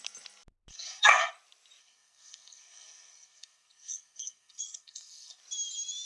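A five-month-old puppy barks once, sharply, about a second in, then whines in several short high-pitched calls around the middle, as a dog does when it is asking for something.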